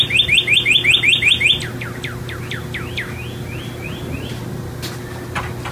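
Northern cardinal singing: a quick run of repeated whistled notes, then slower whistles sliding downward, and a few softer notes that stop about four seconds in.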